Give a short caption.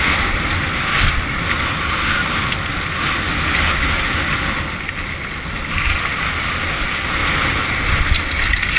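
Wind buffeting the microphone of a camera on a descending Santa Cruz V10 downhill mountain bike, over the steady rumble and rattle of its tyres on a dirt and gravel trail. A couple of sharp knocks stand out as the bike hits bumps.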